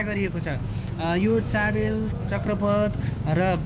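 A man talking over the low, steady running of idling motorcycle engines and street traffic.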